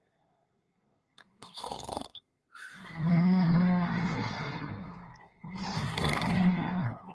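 A man doing mock snoring: a short snore about two seconds in, then two long, drawn-out snores.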